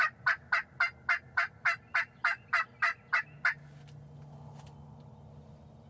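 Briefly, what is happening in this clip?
Yelping on a hand-held turkey pot call.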